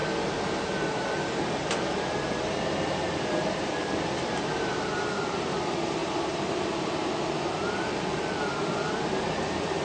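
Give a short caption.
Cabin noise of a New Flyer XD60 articulated bus under way.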